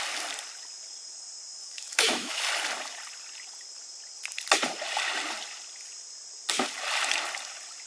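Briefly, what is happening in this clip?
Long bamboo pole striking and pushing through lake water as a bamboo raft is poled along.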